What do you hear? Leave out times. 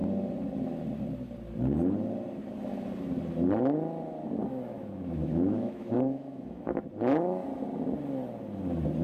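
2008 Infiniti G37 coupe's 3.7-litre V6 through a Motordyne E370 cat-back exhaust, free-revving in park.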